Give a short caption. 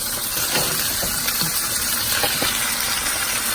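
Steady sizzling of swai fish fillets frying in oil in a cast-iron skillet. The fish is still partly frozen, and its moisture makes the sizzle loud.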